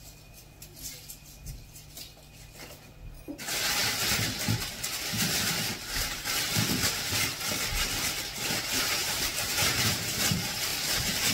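Thin plastic bag rustling and crinkling as vegetables are handled in it, starting suddenly about three and a half seconds in, with a few soft knocks of the produce.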